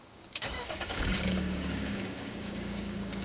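BMW E39 528i's straight-six engine turned over by the starter about half a second in. It catches quickly and settles into a steady idle.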